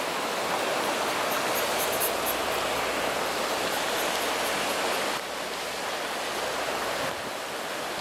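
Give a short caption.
Flash-flood water rushing and churning down a drainage channel as a steady, loud wash of whitewater noise.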